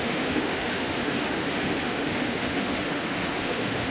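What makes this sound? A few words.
rain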